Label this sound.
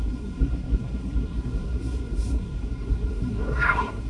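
cat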